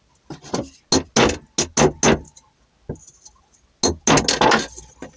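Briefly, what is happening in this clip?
Small metal hand tool clinking and tapping against a thick steel plate.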